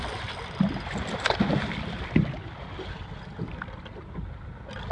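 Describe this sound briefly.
Choppy water washing against a small boat, with wind on the microphone. A few sharp splashes come from a hooked bluefish thrashing at the surface.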